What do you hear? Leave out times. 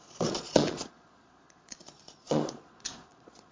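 Several short, faint scratchy rustles of shrink-wrap being slit and pulled off sealed trading-card boxes.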